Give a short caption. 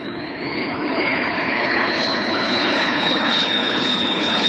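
Dassault Rafale's twin Snecma M88 jet engines on landing approach with gear down: a high whine over a steady jet rush that swells as the fighter comes overhead.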